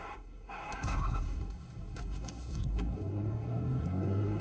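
Two short car-horn toots closing a start countdown. About a second in comes a hard launch: the stage-1 tuned 1.0-litre turbocharged three-cylinder petrol engine of a Volkswagen Virtus, heard from inside the cabin, revving hard with its pitch climbing as the car accelerates.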